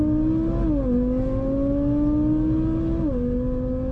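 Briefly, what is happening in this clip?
Turbocharged 2.5-litre five-cylinder engine of a 700 hp VW Golf 7 R under full-throttle acceleration.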